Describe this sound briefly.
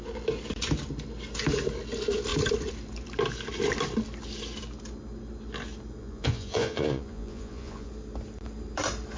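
Broccoli florets dropped into a pot of boiling water and a metal spoon knocking against the pot: a run of short clatters and splashes.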